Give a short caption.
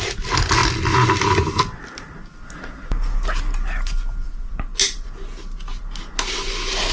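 Hand handling noise as Kapton-taped copper field windings are pushed and fitted into a steel electric motor housing: rubbing and scraping in several stretches, with a few sharp clicks of metal against metal.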